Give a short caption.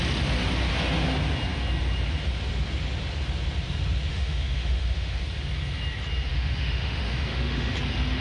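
Steady low rumble of a trackless tourist road-train riding through city traffic.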